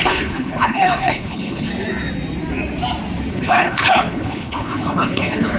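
Live kabaddi play: a few sharp cracks mixed with short shouts from the players, in bunches near the start, about half a second in and about three and a half seconds in.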